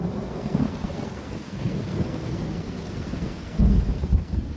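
Thunderstorm: steady rain hiss with thunder rumbling, and a louder, deeper roll of thunder about four seconds in.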